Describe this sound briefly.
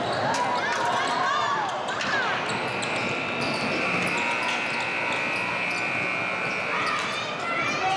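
Basketballs bouncing on a hardwood gym floor, over voices talking throughout and echoing in the large hall.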